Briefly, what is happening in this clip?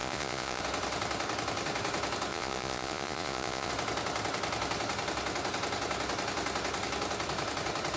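CNY E900 computerised embroidery machine stitching, its needle bar hammering in a rapid, steady clatter while the hoop is driven about. It is test-stitching after a mainboard replacement and runs smoothly, without faults.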